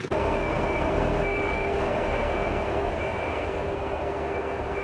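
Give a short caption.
Boatyard travel lift running: a steady engine rumble with its warning beeper giving a high beep over and over at an even pace.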